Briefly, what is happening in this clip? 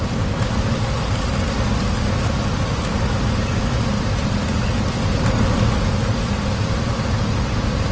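Steady rush of airflow and engine noise on the flight deck of a Boeing 737-800 on final approach, with the landing gear down and flaps at 30. A few faint steady tones sit on top of the noise.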